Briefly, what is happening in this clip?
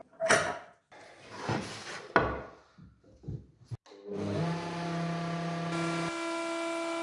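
Plywood pieces and a metal straightedge being knocked and slid about on a router table.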